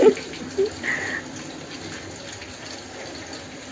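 Chicken pakoda frying in hot oil in a kadai on a gas stove, a steady sizzle, with a short voice sound near the start.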